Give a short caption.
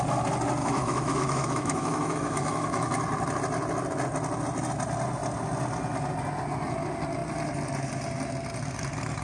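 Dirt modified race cars' V8 engines at speed, a loud, dense wash of engine noise.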